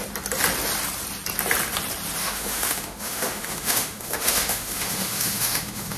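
Bubble wrap crinkling and polystyrene packing peanuts rustling and squeaking as hands rub and grip a wrapped package in a cardboard box. The sound is an irregular run of small crackles and scrapes.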